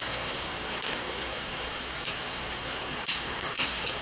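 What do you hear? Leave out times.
A screw turned by hand through a hex nut set in a small pine block.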